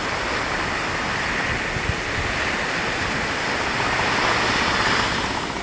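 Surf breaking and washing up a sandy beach: a steady rush that builds to its loudest about five seconds in, then drops away.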